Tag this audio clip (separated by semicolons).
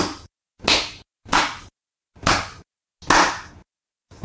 loud; percussion